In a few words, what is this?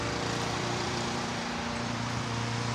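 motor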